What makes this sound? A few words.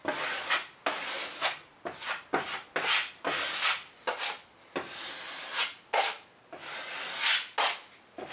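drywall knife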